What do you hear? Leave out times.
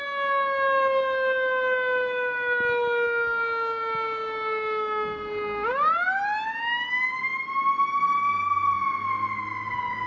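A fire engine's motor runs and grows louder as it pulls out of the station.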